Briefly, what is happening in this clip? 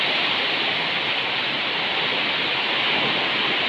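Very heavy rain pouring down.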